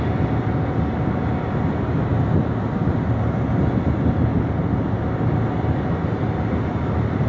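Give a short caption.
Boat engine running steadily, a constant low drone that does not change.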